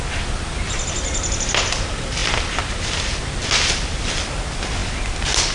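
Footsteps crunching through dry leaf litter, with three sharp crackles of leaves and twigs underfoot about two seconds apart and fainter crunches between.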